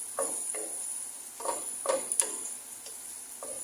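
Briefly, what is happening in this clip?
Chopped onion and garlic sizzling in oil in a nonstick pan, stirred with a wooden spatula that knocks and scrapes against the pan.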